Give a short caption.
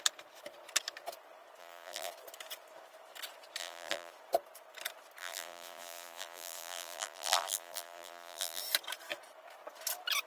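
Clicks, knocks and scrapes of particleboard drawer panels and small fittings being handled and fitted together by hand.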